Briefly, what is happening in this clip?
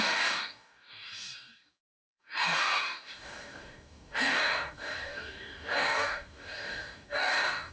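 A woman breathing deeply and audibly.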